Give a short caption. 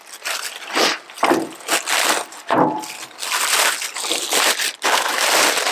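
Clear plastic bag crinkling and rustling in irregular bursts as it is pulled off a new power tool.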